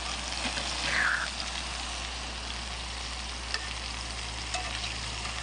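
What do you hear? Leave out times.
Pacific cod fillets sizzling steadily in olive oil in a cast-iron skillet, with scattered clicks of metal tongs against the pan as the fillets are turned.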